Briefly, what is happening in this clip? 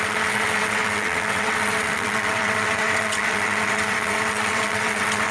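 Steady hum and whir of a running electric motor, with a few faint ticks.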